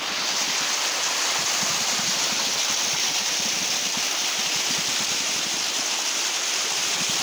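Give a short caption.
Steady rush of water from a small waterfall and stream.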